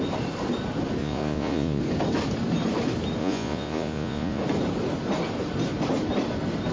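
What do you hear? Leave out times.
Indian Railways EMU local trains running side by side, wheels rumbling and clattering over the rails.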